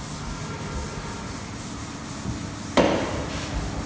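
Chalkboard duster rubbing chalk off a blackboard in faint scrubbing strokes, with one sharp knock about three seconds in.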